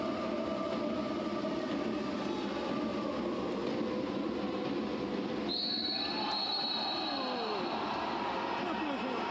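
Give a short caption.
Water polo match sound in an indoor pool: players' shouts over splashing water.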